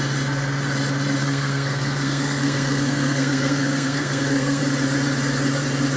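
Pampered Chef Deluxe Cooking Blender motor running steadily at speed, blending a strawberry, cream and milk mix into ice cream: a loud, even motor hum with a low steady tone.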